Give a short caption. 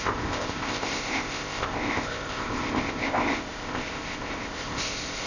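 Handling noise from work on an archtop guitar body at a wooden bench.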